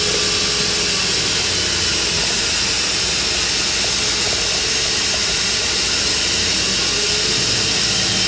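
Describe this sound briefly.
Hurco VMX50 vertical machining center's spindle spinning a face mill at high speed with no cut, a steady mechanical whine with a hissing rush of air.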